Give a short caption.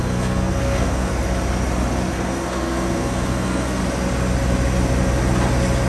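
Skid steer loader's engine running steadily while it carries a log on its pallet forks.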